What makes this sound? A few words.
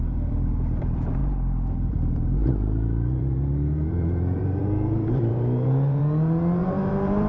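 motorcycle engine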